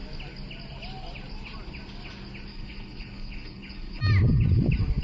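Birds chirping outdoors: a steady run of short high chirps, about four a second, then a few louder arching calls. A low rumble starts about four seconds in, like wind on the microphone.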